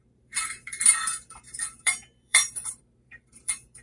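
Kitchen utensils and glassware clinking and rattling as they are handled and sorted through, a series of sharp clinks.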